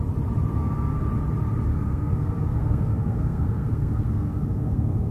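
A steady deep rumble with faint held tones above it, which fade out about four and a half seconds in.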